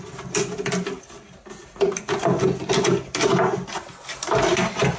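Irregular knocks, clicks and scraping from handling a tabletop water fountain as its pump and light leads are pushed inside it and the unit is turned round on the table. The strikes are densest from about one and a half to three and a half seconds in and again near the end.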